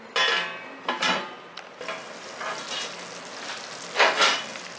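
A stainless steel lid knocks and rings against a kadai twice in the first second and a half, then thick tamarind kuzhambu with lentil dumplings bubbles and sputters as it simmers, with a louder burst of spluttering about four seconds in.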